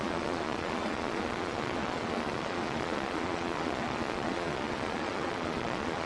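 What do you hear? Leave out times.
Steady rushing of flowing stream water, an even wash of noise with no breaks.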